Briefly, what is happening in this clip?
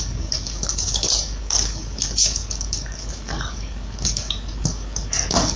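A cat playing with a Christmas bauble under the tree: irregular light clicks, taps and rustling.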